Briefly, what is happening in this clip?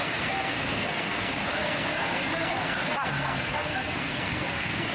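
Steady rush of falling water from a waterfall into a swimming pool, under the overlapping chatter of a crowd of people.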